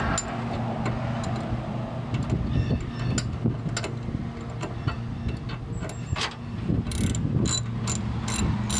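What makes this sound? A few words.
ratchet wrench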